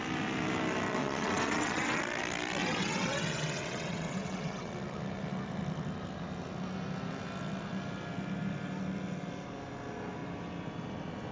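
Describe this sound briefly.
Radio-controlled twin-engine model seaplane buzzing past over the water.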